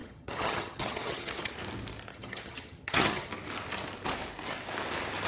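Clear plastic bags crinkling and rustling as they are handled, with a louder rustle about three seconds in.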